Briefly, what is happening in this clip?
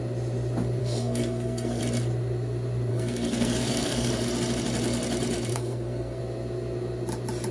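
Electric sewing machine running steadily, stitching a seam around the fabric with an even rhythm.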